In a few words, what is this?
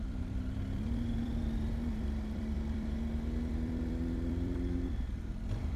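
motorcycle engine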